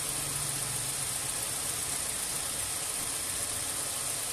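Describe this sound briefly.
Volkswagen Vento engine idling with its electric radiator cooling fan running, a steady hum and rush of air. The fan has switched on at about 95 degrees and is working as it should.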